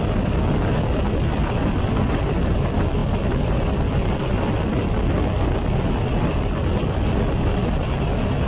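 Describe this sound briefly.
BMW K1600 GT motorcycle cruising at steady highway speed, around 85 mph on cruise control: a constant rush of wind and road noise over the smooth inline-six engine, with no change in speed or revs.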